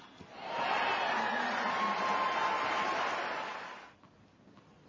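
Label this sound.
tennis rally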